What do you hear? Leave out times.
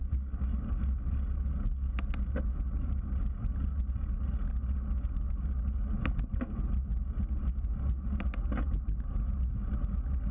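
Steady low rumble of wind on a bicycle-mounted GoPro and tyres rolling on asphalt as the bike rides along, with a few sharp ticks or rattles.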